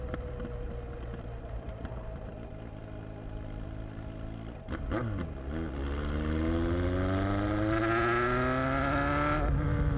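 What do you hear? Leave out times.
Kawasaki Z1000's inline-four engine through a MIVV Double Gun slip-on exhaust, heard while riding. The note sinks slowly as the bike rolls off.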